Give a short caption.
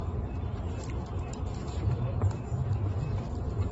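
Guinea pigs crunching and chewing dry pellets from metal bowls: a steady stream of small, crisp crunches and clicks over a low rumble.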